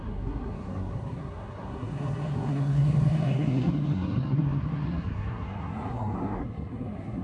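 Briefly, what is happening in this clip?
An orange McLaren sports car's twin-turbo V8 runs steadily at low revs.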